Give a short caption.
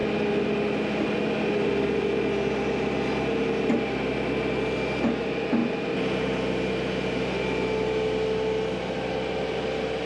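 Bobcat compact track loader's diesel engine running under throttle.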